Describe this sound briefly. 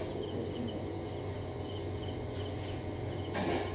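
Crickets chirping in a steady, high, pulsing trill over a steady low hum, with a few sharp knocks.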